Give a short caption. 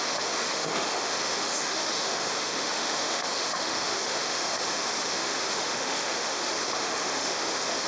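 Trout frying in oil in a pan on a portable gas stove: a steady sizzle with a few small pops.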